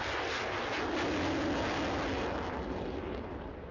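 Jet noise of a Panavia Tornado's twin RB199 turbofans on a low pass, loudest about one and a half seconds in, then fading away.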